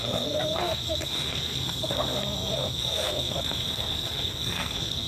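Steady, high-pitched drone of an insect chorus, with chickens giving low, wavering clucks early on and again around the middle.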